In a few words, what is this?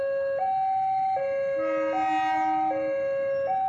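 level crossing alarm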